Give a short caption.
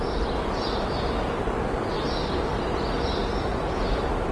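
Steady hum under a train shed.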